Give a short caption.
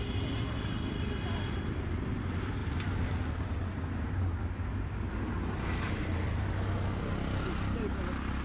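Busy street traffic: a steady rumble of vehicle engines.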